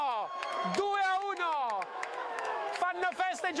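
A man's voice shouting two long cries that fall in pitch, over crowd cheering, in celebration of a late goal in a football match.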